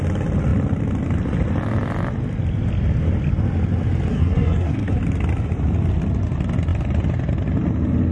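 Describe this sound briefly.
A group of cruiser and touring motorcycles riding past one after another, their engines rumbling steadily as they pull out of a lot.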